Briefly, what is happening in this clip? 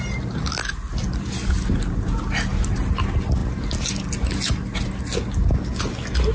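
Chihuahua crunching and chewing a piece of raw carrot: a run of short, crisp crunches at irregular intervals.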